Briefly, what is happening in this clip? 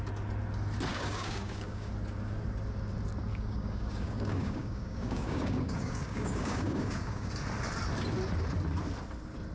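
A tall sheet-metal cabinet scraping and sliding across a steel pickup bed, with repeated knocks and clanks as it is shoved toward the tailgate.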